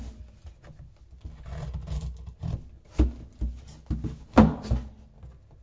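A cardboard smartphone retail box being handled and turned over on a wooden desk. It gives several knocks and thumps against the desk, the loudest around the middle, with cardboard rubbing and scraping between them.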